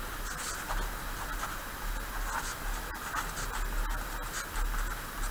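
Pen scratching on paper as words are handwritten in a run of short strokes, over a steady low hum.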